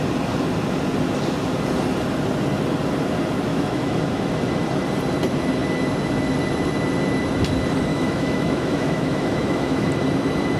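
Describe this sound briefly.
Train running at a station platform.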